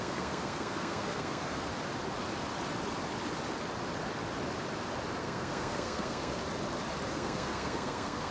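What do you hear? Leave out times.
Fast river water tumbling and rushing in a steady, even roar of moving water, with no breaks.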